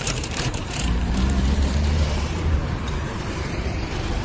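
Road traffic with a motor vehicle's engine running close by. Its low rumble is loudest from about a second in until nearly three seconds.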